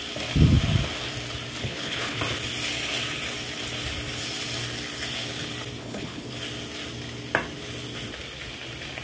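Fish roe with shallots and grated coconut sizzling in coconut oil in a frying pan while a wooden spatula stirs through it, with one sharp knock about three-quarters of the way in.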